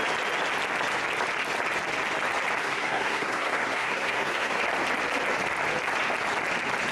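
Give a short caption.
Audience applauding steadily.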